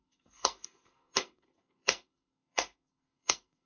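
One person clapping slowly by hand, five claps about 0.7 s apart.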